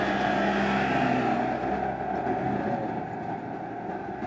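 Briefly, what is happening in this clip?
Yanmar EF338V compact tractor's diesel engine running as it drives past with its rotary tiller working the soil.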